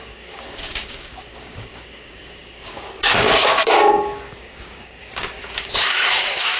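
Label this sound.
scrubbing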